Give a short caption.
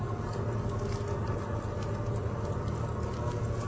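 Steady low rumbling drone with a few faint held tones, the sustained bed of a dark dramatic background score.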